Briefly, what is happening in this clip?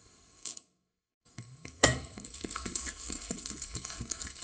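Water poured from a bottle into a glass bowl of dried chickpeas for soaking.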